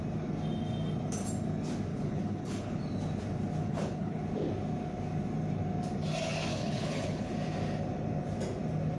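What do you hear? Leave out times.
Steady low hum with a faint held tone, broken by scattered light clicks and a few brief high squeaks as a cake turntable is turned by hand.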